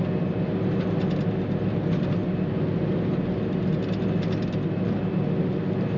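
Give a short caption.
Forage harvester running steadily under load while chopping silage: a constant, loud machine drone.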